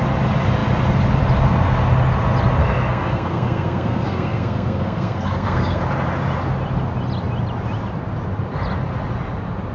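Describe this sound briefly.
Diesel-electric locomotive engines running with a low, steady drone as the locomotives move slowly away.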